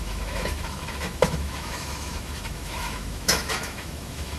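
Hand-stitching a leather scabbard: a sharp click about one and a half seconds in, then near the end a brief rasp as the stitching thread is pulled tight through the leather.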